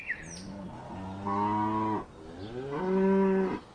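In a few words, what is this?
cow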